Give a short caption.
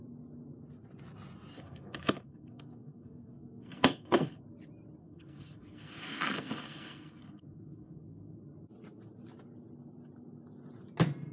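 Kitchen items being handled over a steady low hum: a couple of clicks.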